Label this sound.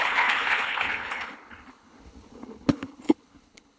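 applause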